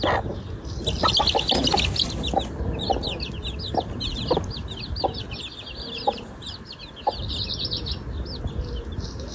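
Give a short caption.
Baby chicks peeping in rapid high chirps throughout, with the mother hen giving short low clucks among them.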